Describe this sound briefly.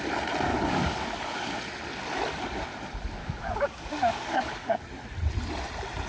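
Small lake waves lapping on a pebble beach, a steady wash.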